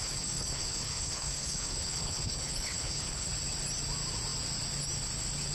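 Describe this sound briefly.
Steady, faint high insect trilling.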